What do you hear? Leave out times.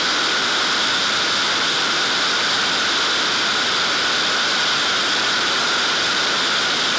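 Airflow rushing over a camera mounted on a Nimbus-2 glider's fuselage during a winch launch. After a faint thin tone.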